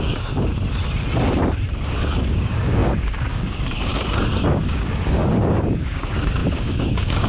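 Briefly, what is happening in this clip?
Mountain bike ridden fast down a dirt and rock trail: tyres rolling and chain and frame rattling, with frequent knocks from bumps, over a steady low rumble.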